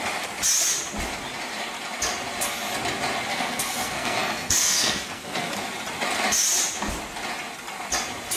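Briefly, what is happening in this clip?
Six-cavity PET bottle stretch blow molding machine running.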